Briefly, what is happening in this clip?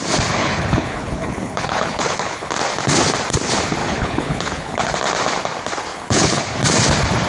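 Fireworks display.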